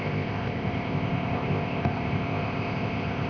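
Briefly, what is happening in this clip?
Steady machine hum of running equipment.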